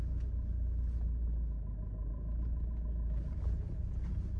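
Steady low rumble of a car driving slowly over a rough dirt road, heard from inside the cabin: engine and tyre noise.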